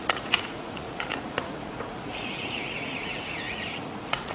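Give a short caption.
Small electric screwdriver's motor and gearbox whirring faintly in three short bursts as it drives small screws, the pitch wavering under load, with light clicks between the bursts.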